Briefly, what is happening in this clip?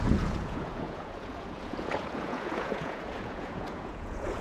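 Small sea waves washing and splashing against the shoreline.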